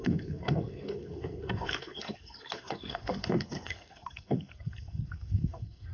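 Kayak being paddled: water moving around the paddle and hull, with irregular clicks and knocks.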